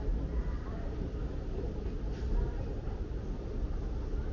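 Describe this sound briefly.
Steady low rumble of a moving walkway running in a metro station passage.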